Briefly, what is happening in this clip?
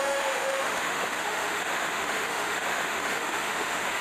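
Audience and cast applauding: steady, dense clapping that keeps an even level throughout.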